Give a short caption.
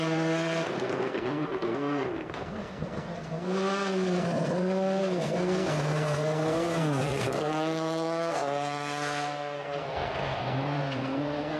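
Ford Focus WRC rally car engines, turbocharged four-cylinders, revving hard at full throttle and dropping back with each gear change and lift. The pitch climbs and falls many times over several passes.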